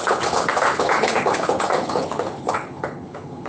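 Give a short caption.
Scattered applause from a small audience.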